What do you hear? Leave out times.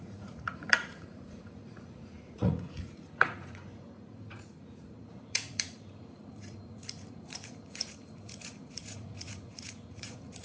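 Hands mixing crumbly cracker dough in a bowl.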